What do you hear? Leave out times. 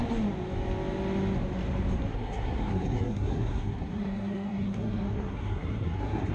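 BMW 318is four-cylinder engine, heard from inside the cabin, driven hard on a race track. Its pitch climbs slowly under load and drops sharply several times as the driver lifts or changes gear, over steady tyre and road noise.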